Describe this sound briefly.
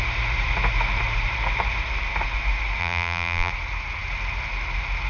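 Muffled rumble of a vehicle driving, heard from a camera mounted on it, with steady wind noise.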